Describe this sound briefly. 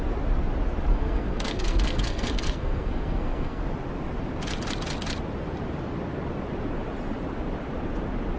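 Three short bursts of rapid clicks.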